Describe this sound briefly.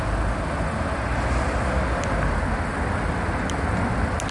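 Steady outdoor background rumble with a few faint clicks from the e-bike's handlebar control-pad button being pressed to power on the Bafang display.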